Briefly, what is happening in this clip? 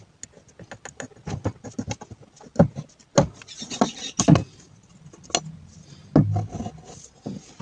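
Hammer blows on a steel nail in a wooden plank.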